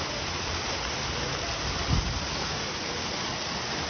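Fountain water jet splashing steadily back into its basin, a constant rushing patter. A brief low thump about two seconds in.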